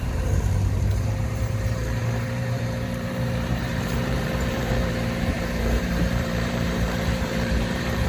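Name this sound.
diesel engine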